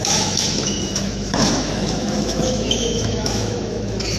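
Badminton rackets striking a shuttlecock during a rally: a few sharp hits, the loudest about one and a half seconds in and near the end, echoing in a large hall.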